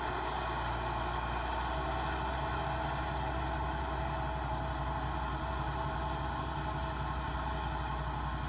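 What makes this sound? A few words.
tractor engine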